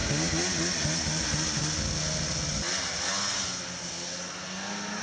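Polaris 800 RMK snowmobile's two-stroke twin engine running close by, its pitch rising and falling as it is revved. About three seconds in the sound cuts to the sled heard from farther off, its engine pitch rising steadily as it accelerates.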